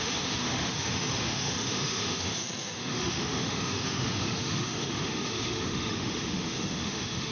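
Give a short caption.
Alsthom diesel-electric locomotive No. 4107, fitted with a Caterpillar engine, pulls a passenger train out of the station under power. Its engine drone.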